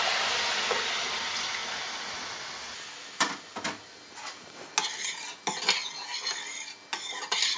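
Sweet wine poured into a hot stainless-steel pan of octopus pieces, sizzling and hissing, the hiss dying away over about three seconds. Then a fork stirs the braise, knocking and scraping against the pan in a run of sharp clicks.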